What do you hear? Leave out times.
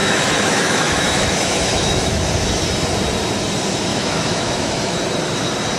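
Twin Williams FJ44 turbofans of a Cessna Citation CJ2 running at taxi power close by.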